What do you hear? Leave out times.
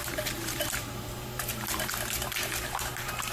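Silicone whisk beating egg yolks in a glass bowl: faint, rapid, irregular clicking and wet stirring of the whisk against the glass, over a steady low hum.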